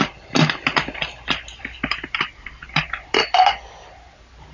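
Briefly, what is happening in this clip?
Dry loose tea leaves tipped from a foil sheet into a glass teapot.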